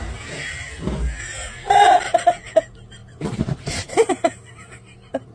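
Pomeranian rummaging and pawing in bedding: rustling and scratching on the blanket, with a few short squeaky sounds about two seconds in and again near four seconds.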